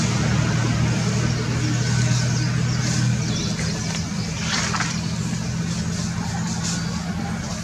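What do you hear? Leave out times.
A steady low engine hum, like a motor vehicle running, over a constant hiss.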